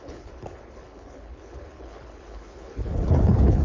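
Wind and rushing sea aboard an IMOCA 60 racing yacht sailing fast, at first a steady, fairly low noise. About three seconds in it jumps to loud, low wind buffeting on the microphone.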